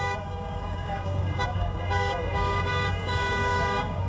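Several car horns held down at once, sounding as overlapping steady tones, over a low rumble.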